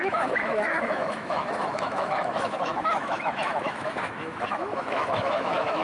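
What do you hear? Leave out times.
A flock of greylag geese honking continuously, many calls overlapping at once.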